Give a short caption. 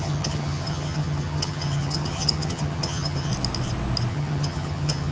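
A tiny metal spoon clicking and scraping against a miniature ceramic saucepan as sweet red sauce is stirred.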